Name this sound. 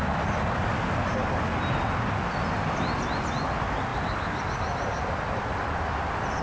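traffic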